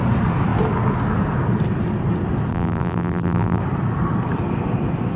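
Steady outdoor noise with a low rumble, as of traffic and wind at a bridge, with a few faint clicks.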